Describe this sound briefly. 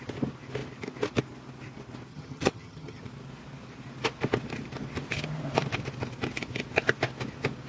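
Knife chopping onion and tomato on a hard countertop.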